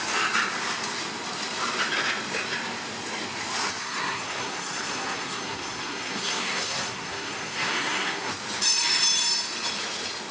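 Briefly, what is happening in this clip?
Loaded coal hopper cars of a freight train rolling past, their steel wheels clattering over the rail joints.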